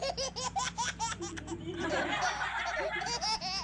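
Women laughing: a run of quick, rhythmic ha-ha bursts, then more voices joining in about halfway through.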